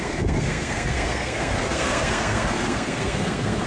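Small waves washing onto a sandy beach, a steady rush, with wind on the microphone. A short thump about half a second in.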